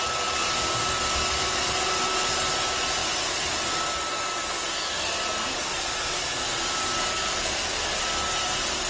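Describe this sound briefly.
Roomba robot vacuum running on a wooden floor.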